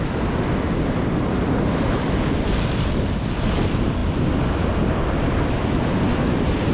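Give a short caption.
Wind buffeting the microphone, with waves washing against the rocky shoreline; the noise is steady and rumbling, with a few brief swells as waves break.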